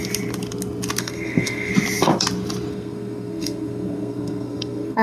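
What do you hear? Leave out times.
Scattered light clicks and knocks of a glass bowl and a plastic spoon being handled against a metal bowl on a countertop, over a faint steady hum.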